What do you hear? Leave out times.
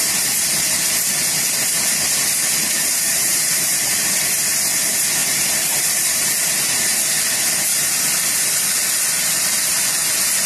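Large sawmill band saw running steadily as a log is fed through its blade lengthwise, a loud, even hiss with no breaks.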